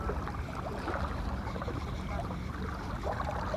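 Steady low rumble of a small boat on the sea, with light splashing of water.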